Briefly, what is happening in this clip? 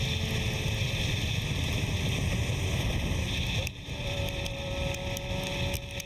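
Suzuki sport bike at road speed as heard from the rider's seat: a steady engine note under heavy wind rush on the microphone.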